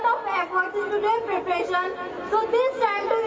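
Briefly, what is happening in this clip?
A girl's voice speaking into a podium microphone, amplified and steady throughout.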